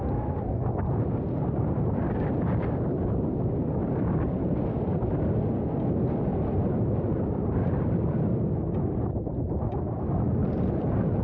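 Strong wind buffeting the microphone, a loud, steady rumble with no engine note or voices in it.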